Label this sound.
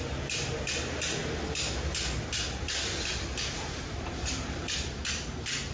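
ratchet wrench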